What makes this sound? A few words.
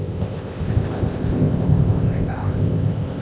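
wind noise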